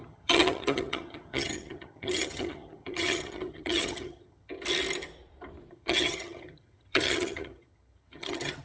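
Socket ratchet clicking in short back-and-forth strokes as a nut is tightened onto a bolt through a metal hanger bracket: about a dozen separate bursts of rapid clicks, roughly one a second.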